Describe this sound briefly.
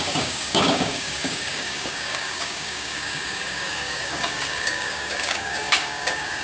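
Vegetable Manchurian being stir-fried in a wok over a gas burner.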